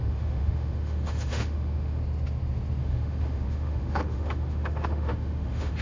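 Palm fronds rustling and crackling in short bursts as they are grabbed and cut, over a steady low hum.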